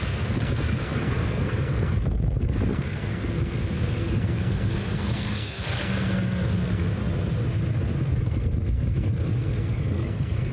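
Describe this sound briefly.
Steady traffic and riding noise: a steady low engine hum with wind rushing on the microphone.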